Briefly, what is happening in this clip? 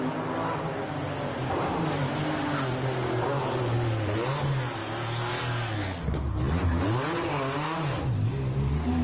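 Classic Porsche 911 rally cars' air-cooled flat-six engines, loud and hard on the throttle, several passes one after another.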